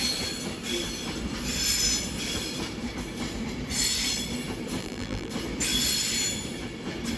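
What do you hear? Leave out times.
Avanti West Coast Class 390 Pendolino electric train moving past over the station tracks: a steady rumble of wheels on rail.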